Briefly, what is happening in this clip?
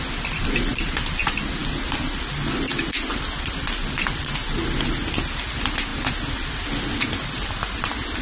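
A bar of soap being rubbed over the plastic core of a disassembled Rubik's cube to lubricate it for smoother turning: faint rubbing, with occasional sharp plastic clicks at irregular moments.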